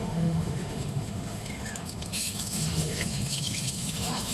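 Kitchen tap running into a stainless steel sink, with water splashing over roundscad fish as they are rinsed and cleaned by hand. The flow starts about halfway through, after some quieter wet handling.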